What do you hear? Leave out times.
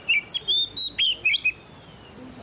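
Oriental magpie-robin singing: a few repeated short whistles.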